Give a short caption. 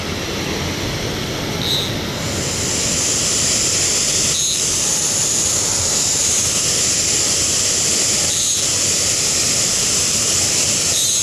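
Steady rush of a waterfall and stream.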